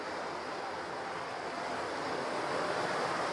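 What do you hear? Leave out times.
Coastguard search-and-rescue helicopter hovering low over the sea.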